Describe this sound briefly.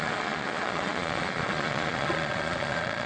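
Massey Ferguson 5612 tractor's four-cylinder diesel engine running steadily under load, driving an Agrimetal 92-inch snowblower that is throwing snow.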